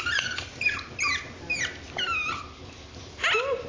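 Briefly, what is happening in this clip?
Young puppies whimpering and yelping in many short, high-pitched cries that bend up and down in pitch.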